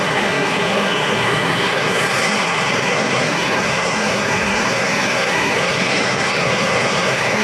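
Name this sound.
fire truck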